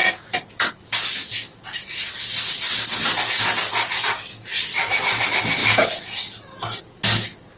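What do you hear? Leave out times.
A large knife working a milkfish on a wooden log chopping block.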